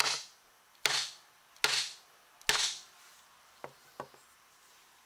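A wooden mallet striking a bench chisel held edge-on along the grain of a board: four heavy whacks about a second apart, then two faint clicks. Driven this way, the chisel wedges the wood fibres apart and starts a crack along the grain.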